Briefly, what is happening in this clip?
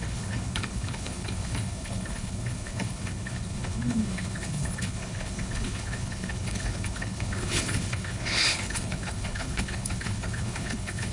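Tiny AliExpress brushless motor and drivetrain of a small RC rock crawler running at a slow crawl: a faint steady whir with rapid, even ticking as the shaft turns, which the owner puts down to a bent motor shaft.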